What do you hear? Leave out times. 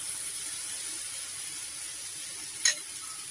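Thin rava dosa batter sizzling on a hot oiled dosa pan.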